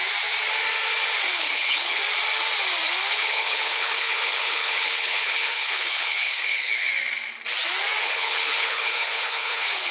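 Performer jigsaw running unloaded after its bearing has been replaced. Its motor speed dips and comes back up a few times as the trigger is eased, then it winds down and stops about seven and a half seconds in and starts again at once.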